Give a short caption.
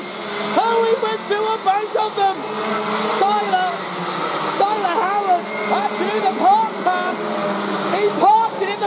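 A pack of Rotax Max 125 karts' single-cylinder two-stroke engines revving, many overlapping engine notes rising and falling as the karts brake into and accelerate out of the corners.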